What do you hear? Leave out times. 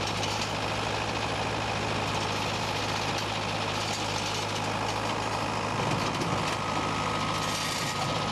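Atlas Copco ROC 642HP crawler drill rig's diesel engine running steadily, with a steady high whine, as the rig crawls on its tracks up onto a hook-lift truck's flatrack.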